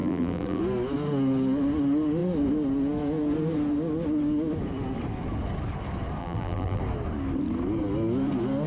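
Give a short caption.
Honda CR 250 two-stroke motocross engine revving hard under racing load, its pitch rising and falling over and over as the throttle opens and closes.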